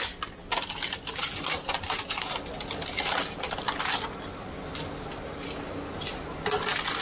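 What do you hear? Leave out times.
A few scattered sharp clicks.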